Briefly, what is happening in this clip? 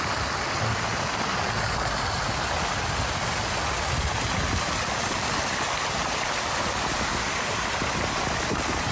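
Outdoor fountain running: many water jets arcing up and splashing down into a round basin, a steady rushing splash. Irregular low rumbles sit underneath.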